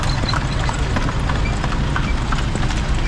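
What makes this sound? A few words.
horse hooves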